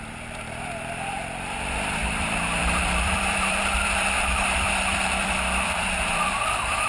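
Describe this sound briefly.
BMW F800GS motorcycle's parallel-twin engine running under way.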